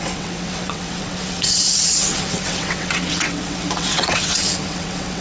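Stiff cardboard game cards being handled on a wooden table: a brief sliding swish about two seconds in, then a few light taps and clicks as the cards are picked up and set down.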